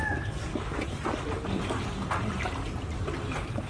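Raw chicken pieces, potatoes and spice paste in mustard oil being mixed by hand in an aluminium pot: wet squishing with scattered light knocks of the pieces against each other and the pot.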